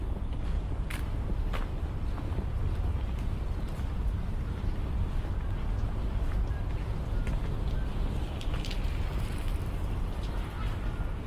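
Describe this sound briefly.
Outdoor ambience: a steady low rumble of wind on the microphone and distant city traffic, with scattered footsteps and faint distant voices.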